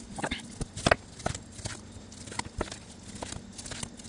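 Chef's knife cutting through partly frozen chicken breast on a plastic cutting board: irregular light knocks of the blade meeting the board, about two a second, the loudest about a second in.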